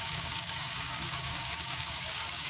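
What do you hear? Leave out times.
Chicken strips with carrots, capsicum and peas sizzling steadily in oil in a frying pan.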